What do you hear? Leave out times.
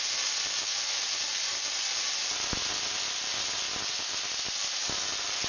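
Homemade Tesla coil running, its spark discharges making a steady, loud hiss and sizzle.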